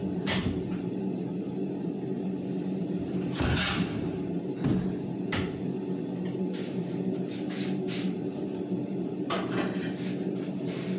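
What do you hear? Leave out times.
Kitchen cooking noise: irregular knocks, clicks and clinks of pots and utensils being handled at the stove, over a steady low hum.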